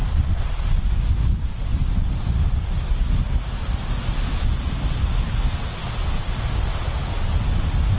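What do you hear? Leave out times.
Wind buffeting the microphone with a heavy, continuous low rumble, over the steady wash of small waves breaking on a sandy shore.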